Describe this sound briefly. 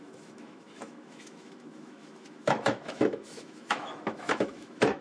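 Plastic clicks and knocks as a NutriBullet-style personal blender cup is set and twisted onto its motor base.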